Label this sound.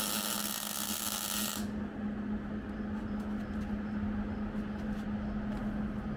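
welder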